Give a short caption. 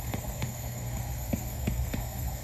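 Apple Pencil's plastic tip tapping and scraping on the iPad Pro's glass screen in short sketching strokes.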